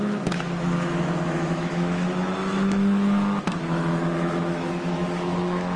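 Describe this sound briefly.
Race car engines at high revs, the engine note climbing steadily and dropping back with each gear change, over and over.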